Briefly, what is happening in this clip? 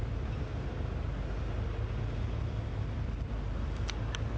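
Wind buffeting the camera microphone, a loud, steady low rumble.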